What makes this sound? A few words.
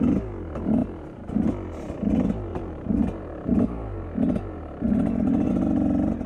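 motorcycle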